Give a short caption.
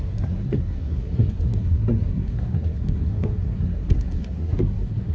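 A car driving in heavy rain: a steady low rumble of road and engine noise with the even hiss of rain and many small taps of raindrops hitting the car.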